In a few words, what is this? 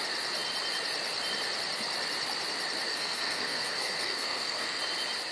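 insects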